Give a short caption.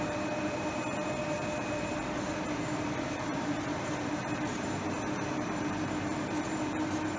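Polyethylene shrink-film extrusion line running, its winder turning the film onto a roll: a steady machine hum with a constant low tone and a fainter higher whine over an even rushing noise.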